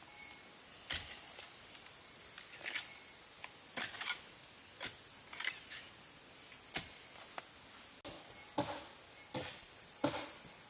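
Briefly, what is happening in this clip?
Insects chirring steadily in a high, even drone.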